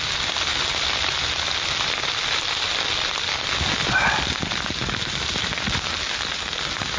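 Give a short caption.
Ice pellets (sleet) pattering steadily on tent fabric: a dense, even hiss of countless fine ticks.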